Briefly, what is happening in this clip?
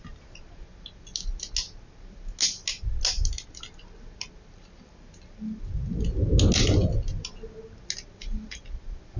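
Irregular small metal clicks and taps as a precision screwdriver works tiny screws and metal shield plates off a first-generation iPhone SE display assembly.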